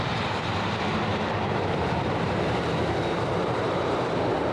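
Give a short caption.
Jet engines of a Boeing 737 airliner on the runway: a steady, loud roar.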